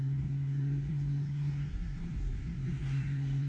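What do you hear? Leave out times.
Car engine heard from inside the cabin, accelerating up through the gears.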